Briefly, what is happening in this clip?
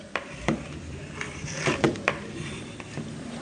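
A few faint, scattered clicks and light rubbing from hands handling a CO2 regulator and its fittings.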